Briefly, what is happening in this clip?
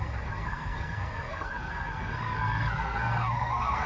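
Electric motor and gear whine of an Axial Twin Hammers RC rock racer driving up toward the microphone, its pitch wavering with the throttle and growing louder as it nears.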